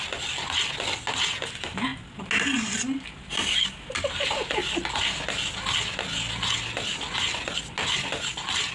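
A spatula stirring and scraping a thick maja blanca mixture (coconut-milk and cornstarch pudding) in an aluminium pot, with frequent light, irregular knocks against the pot.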